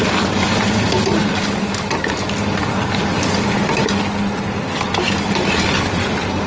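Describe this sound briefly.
Crabs in curry sauce sizzling in a wok while a wooden spatula stirs them, knocking and scraping against the pan and the crab shells. The knocks come irregularly over the steady sizzle.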